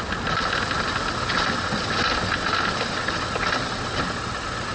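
Irregular rattles and knocks from inside a 4x4 jolting over a rough dirt track, with a faint vehicle running noise underneath. The sharpest knock comes about two seconds in, and the clatter thins out near the end.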